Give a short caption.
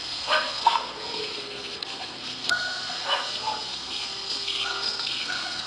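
Birds chirping.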